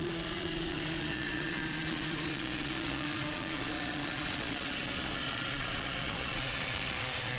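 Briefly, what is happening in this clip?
Two-stroke 50cc moped engines running at road speed.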